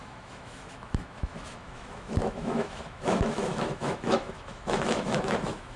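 German shorthaired pointer puppy digging and pawing at a fabric dog bed: scratchy rubbing in uneven bursts, with a few sharp knocks, the first about a second in.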